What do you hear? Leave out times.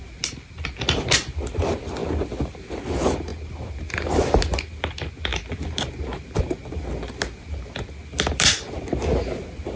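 Hands handling the parts of a Sanitaire upright vacuum during assembly: scattered rustling and small plastic clicks and taps.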